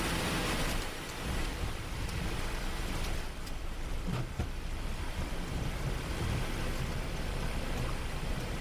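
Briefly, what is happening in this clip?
Cockpit noise of a Cessna Citation XLS twin-turbofan business jet landing: a steady rush of airflow and engines with a faint thin whine.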